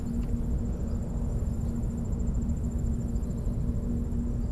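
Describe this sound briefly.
Insects trilling without a break in a high, finely pulsing tone, over a steady low rumble and hum.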